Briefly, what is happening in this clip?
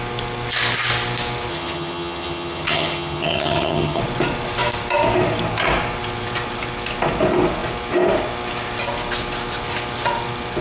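A torque converter being pushed and turned onto a 46RE automatic transmission's input shaft: irregular metallic clunks, scrapes and rattles as it seats into the bellhousing.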